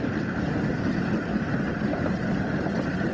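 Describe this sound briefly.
Steam locomotive running tender-first, heard from its footplate: a steady running din of the engine and its wheels on the rails, with wind on the microphone.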